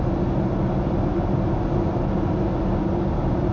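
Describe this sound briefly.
Steady in-flight cabin noise of a Boeing 737-800: a constant rush of air with a low engine drone and two steady hum tones beneath it.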